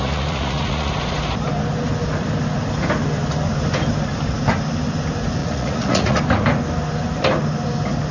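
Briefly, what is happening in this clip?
Tracked excavator's diesel engine running steadily as its bucket presses backfill dirt down into a trench, with several sharp knocks from the bucket and arm.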